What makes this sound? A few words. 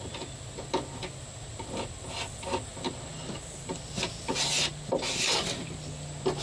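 scraper blade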